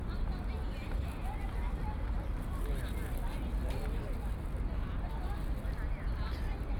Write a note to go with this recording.
In the park plaza, Tourists from all over, Office workers lunch break, Binaural recording, Zoom H6+ Soundman OKM II